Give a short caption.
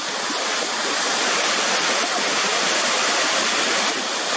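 Waterfall rushing.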